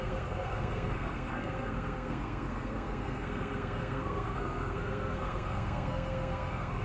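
Tractor engine running steadily under load while pulling a rotary hay tedder at a slow working pace. There is a faint steady whine over the engine note.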